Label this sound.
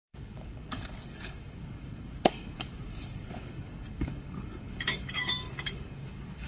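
sticks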